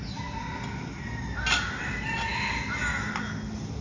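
A rooster crowing, drawn-out calls, with a sharp click about halfway through and a smaller one near the end.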